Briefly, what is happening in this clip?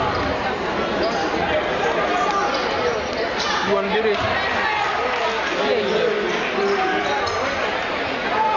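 A basketball being dribbled on a hardwood gym floor, with voices from the players and spectators carrying through the gym.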